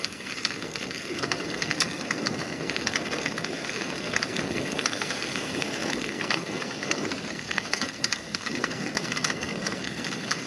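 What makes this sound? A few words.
bicycle tyres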